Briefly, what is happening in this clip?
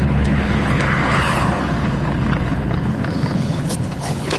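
Engine and road noise heard from inside a moving car's cabin.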